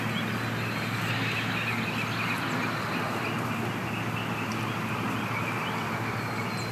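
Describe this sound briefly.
Canada goose grazing.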